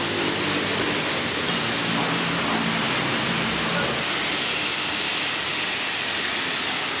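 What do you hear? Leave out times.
High-pressure washer spraying water over a car's body, a steady hiss of spray.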